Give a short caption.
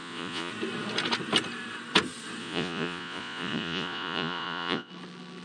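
Clicking and mechanical rattling of an old television set and video deck being switched on and worked.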